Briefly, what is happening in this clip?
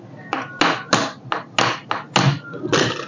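A quick, irregular run of sharp knocks and taps, about a dozen, as the angle grinder's hard plastic and metal housing parts are knocked back together around the freshly rewound armature during reassembly.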